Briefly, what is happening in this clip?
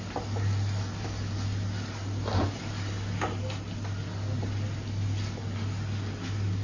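Silicone spatula stirring and scraping a thick onion, ginger and garlic masala paste in a nonstick kadai, with a soft sizzle as the paste fries down. A few light taps of the spatula sound against the pan.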